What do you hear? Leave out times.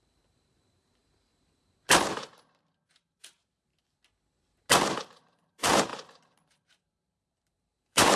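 Eleven single shots from a Maxim PM 1910 water-cooled heavy machine gun in 7.62×54R, converted to semi-automatic single fire.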